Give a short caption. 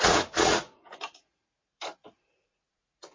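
Cordless power driver running in a series of short bursts as fasteners are driven back into the Honda EU3000is generator.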